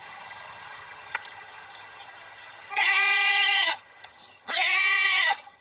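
Goat bleating twice, two loud calls of about a second each, the first about halfway through and the second soon after.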